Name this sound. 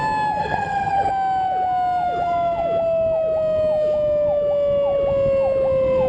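siren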